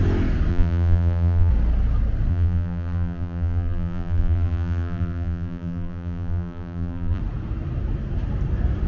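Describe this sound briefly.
Street traffic heard close up: vehicle engines running and passing over a constant low rumble.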